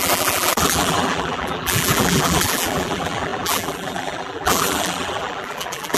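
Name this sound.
machine gun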